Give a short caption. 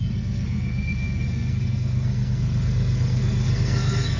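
Loaded freight train of tank cars rolling past, heard from inside a car: a steady low rumble, with short high wheel squeals now and then.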